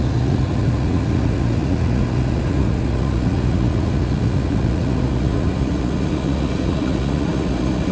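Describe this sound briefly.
A car's engine and tyre noise heard from inside the cabin at track speed: a steady low drone that shifts a few times as the throttle changes.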